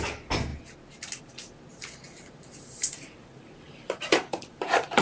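Scattered light clicks and rustles of trading cards and their plastic holders and wrappers being handled, coming thicker and louder near the end.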